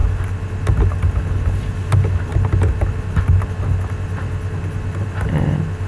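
Computer keyboard keystrokes, irregular clicks as an email address is typed, over a steady low hum.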